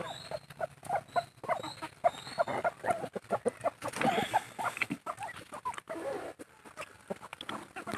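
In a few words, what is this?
chicken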